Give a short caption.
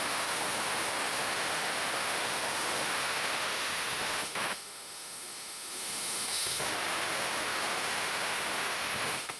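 MultiPro CUT65 G-SB inverter plasma cutter, set to 65 amps, cutting iron plate: a loud, steady hiss of the arc and compressed air.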